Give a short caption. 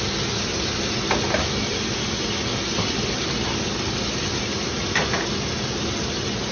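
Chicken thighs frying in a pan with rice cooking wine, a steady sizzle.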